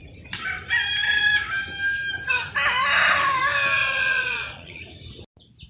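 A rooster crowing: shorter pitched calls, then one long crow that falls in pitch at its end. The sound cuts off suddenly near the end.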